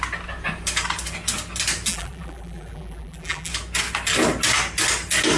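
Dachshund scratching and pawing at the air conditioner and floor cushion, claws scraping and knocking in two spells of quick strokes, one about half a second in and another near the end.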